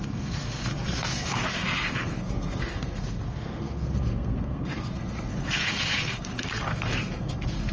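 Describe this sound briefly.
Paper instruction sheet of a plastic model kit rustling as it is handled and its pages are turned and unfolded, in about four separate bursts of crinkling.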